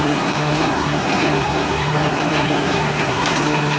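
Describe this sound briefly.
Broad-gauge diesel-hauled passenger train rolling away.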